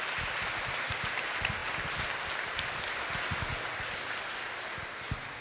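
An audience applauding steadily, the clapping tapering off near the end.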